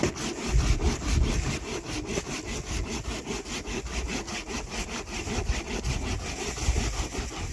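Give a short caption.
Hand saw cutting dry wood in fast, even strokes, going on steadily.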